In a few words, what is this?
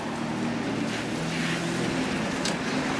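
car engine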